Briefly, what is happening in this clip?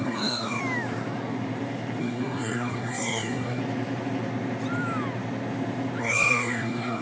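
A litter of week-old kittens mewing.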